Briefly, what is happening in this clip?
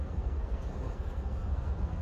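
Class 121 diesel railcar running steadily, a low rumble of engine and wheels heard from inside the driver's cab.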